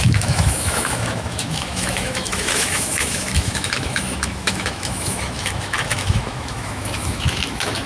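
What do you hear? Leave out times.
A cat eating dry kibble, with faint crunches scattered irregularly.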